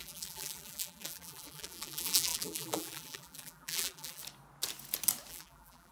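Clear plastic piping bag crinkling in irregular bursts as it is opened out and fitted over a tall plastic beaker.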